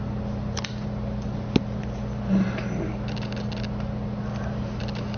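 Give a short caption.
Small sharp clicks and a crinkling rustle of adhesive tape being handled by hand at the ear, over a steady low electrical hum.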